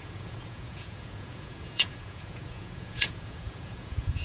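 Two sharp clicks about a second apart from a Civivi folding knife as its blade is snapped into place by hand. A faint rustle of handling follows near the end.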